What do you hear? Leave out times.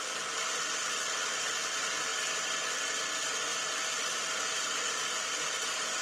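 Small milling machine running steadily, its motor and spindle drive giving an even hum with a few fixed tones.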